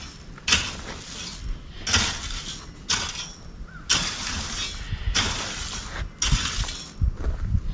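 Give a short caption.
Shovel scooping and tossing loose rock.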